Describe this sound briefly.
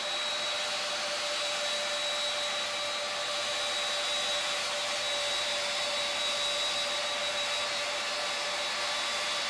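Lockheed C-5A Galaxy's General Electric TF39 turbofan engines running as the aircraft taxis, a steady jet roar with high whining tones that grows slowly louder.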